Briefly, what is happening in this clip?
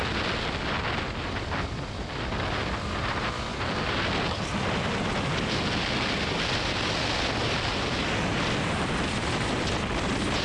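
Wind rushing over the microphone, with a Honda dirt bike's engine running underneath as it is ridden at a steady pace along a dirt road.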